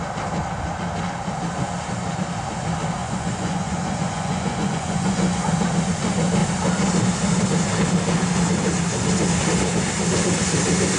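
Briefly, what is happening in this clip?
Pt47 steam locomotive, a 2-8-2 passenger engine, running past with its train.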